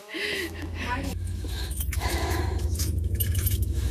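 Car engine running, heard inside the cabin as a steady low hum that starts about half a second in, with keys jangling and clinking over it.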